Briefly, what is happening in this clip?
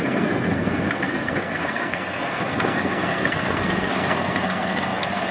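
Rice combine harvester running steadily, its diesel engine droning under the wide mechanical noise of the machine.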